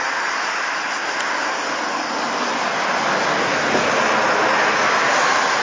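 Jet engines of an Airbus A320 airliner during its landing roll after touchdown: a steady rushing noise that grows slightly louder in the second half.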